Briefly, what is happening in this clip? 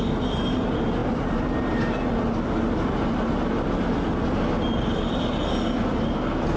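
Steady low mechanical rumble of a car ferry coming in to berth.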